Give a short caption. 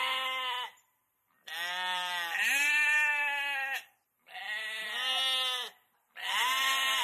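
A dog barks a dozen or so times, in single barks and quick pairs.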